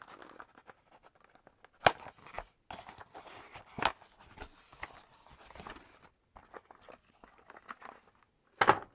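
A small cardboard box being handled and opened: rustling and scraping of card, with a few sharp clicks and taps, the loudest about two seconds in and again near the end.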